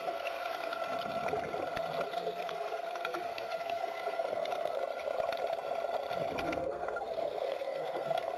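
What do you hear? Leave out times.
Underwater recording: a steady mechanical drone carried through the water, with the gurgle of a diver's exhaled bubbles.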